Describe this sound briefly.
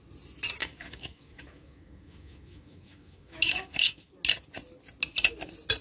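Irregular sharp metallic clinks and taps of a steel spanner against the hex bolt heads and the differential case of a tractor's crown wheel assembly as the bolts are worked.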